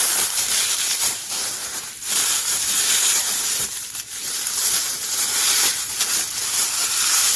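White tissue paper crinkling and rustling as it is crumpled and pulled apart by hand during unwrapping, with a steady run of sharp little crackles.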